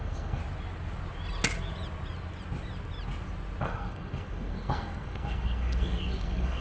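Scissors snipping through a folded polythene bag sheet: one sharp snip about one and a half seconds in and two softer ones later. Faint bird chirps in the background.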